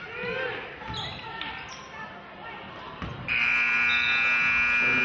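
Gym scoreboard horn sounding one steady blast of about two seconds, starting suddenly about three seconds in and louder than everything else; before it, crowd chatter and a few basketball bounces on the hardwood floor.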